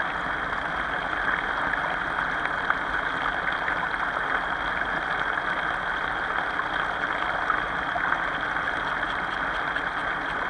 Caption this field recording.
hidrophones recording of the underwater pipe found in the little river